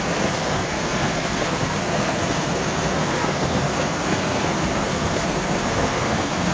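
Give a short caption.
Shallow rocky stream running over boulders and small cascades: a steady, unchanging rush and splash of water.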